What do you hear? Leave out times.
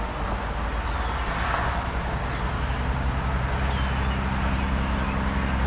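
Steady low drone of a distant motor over a low rumble.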